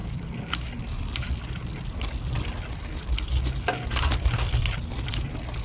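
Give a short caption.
Steady low rumble of wind and handling noise on a handheld camera microphone while moving along a road, with scattered light clicks and ticks.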